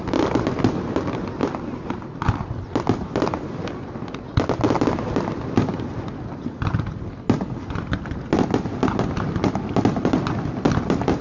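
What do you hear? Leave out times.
Aerial fireworks shells bursting in a continuous barrage.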